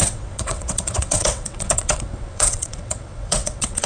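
Typing on a computer keyboard: irregular keystrokes, some in quick runs, with a handful of louder clacks.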